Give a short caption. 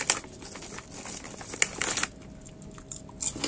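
Plastic snack packet crinkling in the hand in a few short bursts as a piece is taken out of it.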